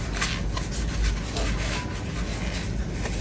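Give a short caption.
Paper towel rubbing oil around the inside of a pan to season it: soft scuffing and wiping, with a few light clicks.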